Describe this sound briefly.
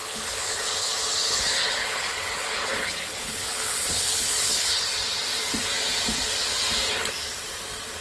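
Mutton pieces frying in oil in an electric pressure cooker's pot: a steady sizzling hiss as the meat browns.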